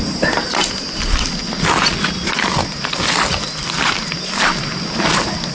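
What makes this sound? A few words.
footsteps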